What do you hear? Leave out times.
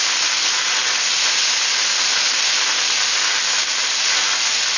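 A short squirt of a spray bottle.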